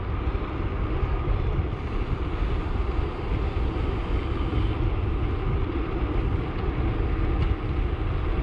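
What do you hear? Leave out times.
Steady wind rush on the microphone.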